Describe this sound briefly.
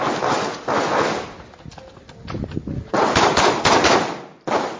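Rapid pistol fire from a CZ 75 Shadow 9 mm pistol during a timed IPSC stage. The shots come in quick pairs and longer strings, with short pauses between them. Each shot rings out briefly.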